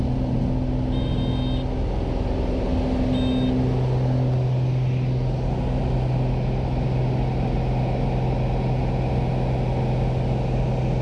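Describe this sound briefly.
Piston engine of a small single-engine skydiving plane at takeoff power, heard from inside the cabin during the takeoff roll on grass and lift-off.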